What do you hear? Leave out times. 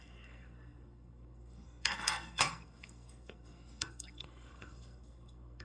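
Metal spoon and chopsticks clinking against a ceramic bowl of rice in green tea water: a couple of clinks.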